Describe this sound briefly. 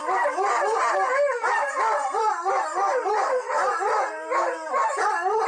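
Two dogs howling together, a Bernese mountain dog/shepherd mix among them. One holds a steady howl.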